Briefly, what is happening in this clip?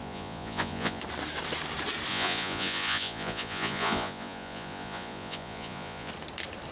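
Handling noise from a sheepskin rug being shaken out, with rustling and a soft swish of the fleece, among scattered small clicks and taps.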